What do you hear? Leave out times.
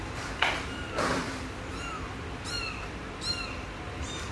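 A young kitten mewing over and over, about eight short high-pitched mews that rise and fall in pitch.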